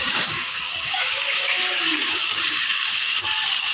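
Onion-tomato masala, wet with tamarind water, sizzling steadily in a non-stick frying pan, with a few faint scrapes of a wooden spatula.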